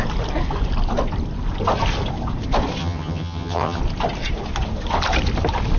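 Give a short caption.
Choppy water slapping against a small aluminium boat's hull, with wind rumbling on the microphone and scattered sharp clicks and knocks.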